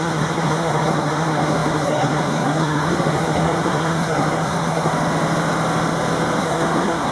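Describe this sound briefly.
Diesel engine of a 250 kVA Detroit generator set running at a steady speed, an even, unchanging drone.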